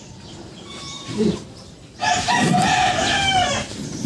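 A rooster crowing once, about two seconds in, for about a second and a half, its pitch dropping at the end.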